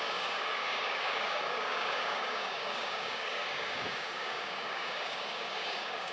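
An Airbus A380-841's four Rolls-Royce Trent 970 turbofans run at taxi power as the airliner turns slowly on the runway at close range. It is a steady jet rush with a whine in the middle pitches, easing slightly in the second half.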